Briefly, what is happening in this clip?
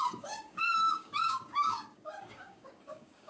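Five-and-a-half-week-old F1b Goldendoodle puppies crying and whining.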